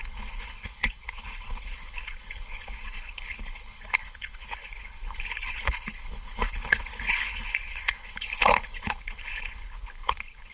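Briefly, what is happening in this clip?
Water sloshing and lapping around an action camera held at the surface, with a low rumble and scattered sharp splashing knocks.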